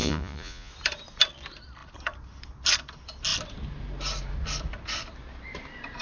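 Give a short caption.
Socket ratchet clicking in short, irregular runs as the steel crash-bar bolts are snugged up, with the odd tap of the tool against metal. A low rumble comes and goes underneath.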